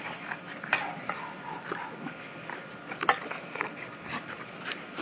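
Corgi puppies play-fighting: a scatter of short, sharp scuffling and snapping sounds, the sharpest about three seconds in.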